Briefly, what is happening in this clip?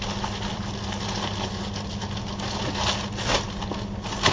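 Clear plastic bags of packaged clothing crinkling and rustling as they are handled.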